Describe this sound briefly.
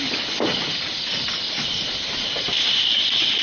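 Steady high chirring of insects, with a few sharp wooden knocks from goats jostling at a wooden feed rack and slatted pen floor as they eat.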